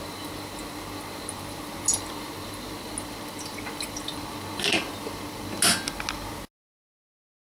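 Water poured from a glass jug into the filler spout of a Beka stainless steel bain-marie's water jacket: faint dripping and trickling, with two louder short splashes near the end.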